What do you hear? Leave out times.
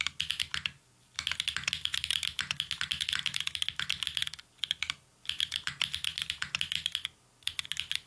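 Fast typing on a Geonworks F1-8X custom mechanical keyboard with lubed Everglide Dark Jade Black linear switches and GMK Rudy keycaps.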